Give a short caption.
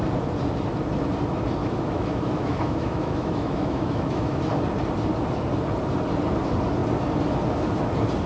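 Long metro escalator running while being ridden: its machinery gives a steady rumble with a constant hum and a few faint ticks.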